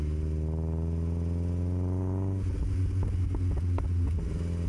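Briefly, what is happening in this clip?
1969 Alfa Romeo Spider 1750's twin-cam four-cylinder engine through an Alfaholics exhaust, pulling through the gears.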